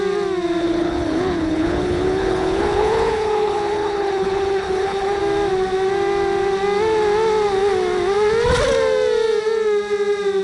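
QAV250 racing quadcopter's four brushless motors and propellers whining steadily in flight, the pitch wavering and dipping as the throttle changes, heard from the quad's own onboard camera. A brief sharp crackle cuts through about eight and a half seconds in.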